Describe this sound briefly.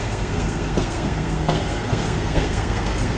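Passenger train hauled by an HGMU-30R diesel-electric locomotive moving off, heard as a steady low running noise while the coaches roll past.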